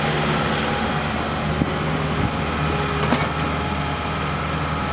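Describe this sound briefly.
Kubota diesel engine of a 2007 Bobcat S185 skid steer running steadily while the machine is driven.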